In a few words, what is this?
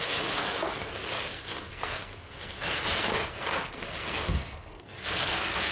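plastic bag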